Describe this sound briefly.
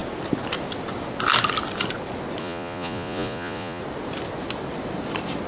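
Double-sided tape pulled from a handheld dispenser and torn off in short lengths, with paper being handled and pressed down in between. It is a string of short crackling tears and small clicks, three of them louder than the rest.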